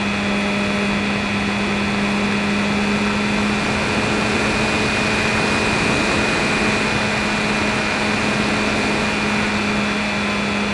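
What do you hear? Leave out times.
Electric RC plane's E-flite 450 brushless motor (860kv) and 10x5 propeller running at a steady throttle: an even drone that does not change pitch, over a steady hiss of air.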